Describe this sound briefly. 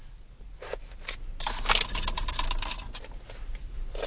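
A kitchen knife knocking on a plastic cutting board as vegetables are chopped, in scattered single strokes.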